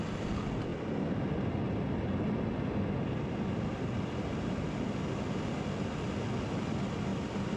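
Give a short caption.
Homemade Frosty T-style propane burner firing, a steady rushing roar of gas and air through its shortened steel tube, with no pulsing in the level.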